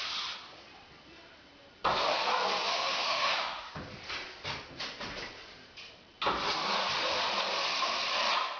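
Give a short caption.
Plastering trowel scraped hard across wet plaster on a ceiling, laying down a skim coat of base-coat plaster.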